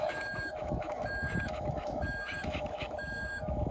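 Toy RC dump truck's reversing beeper sounding short beeps about a second apart while it backs up, over the steady hum of its drive.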